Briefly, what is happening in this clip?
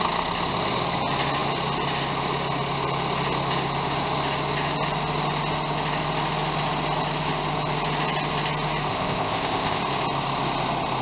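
Allis-Chalmers HD-6 crawler dozer's diesel engine running steadily.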